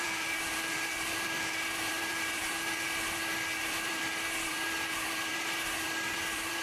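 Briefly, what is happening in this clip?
Handheld hair dryer running steadily, blowing hot air: an even motor whine with a few fixed tones over a rush of air.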